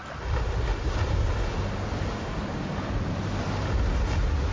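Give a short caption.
Storm at sea: waves surging and wind blowing, with a heavy low rumble underneath. A short rising tone sweeps up in the first moment as the scene changes.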